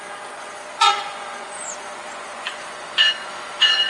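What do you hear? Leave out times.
NJ Transit River Line Stadler diesel light rail train approaching and sounding its horn: a long blast, a short toot.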